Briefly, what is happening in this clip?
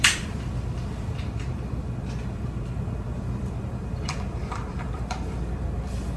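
Small clicks and knocks of hardware being handled and fitted on a camera tripod.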